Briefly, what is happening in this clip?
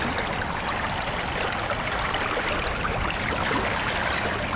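Water rushing steadily through a Gold Hog sampling sluice, splashing over the riffle matting where gravel is caught.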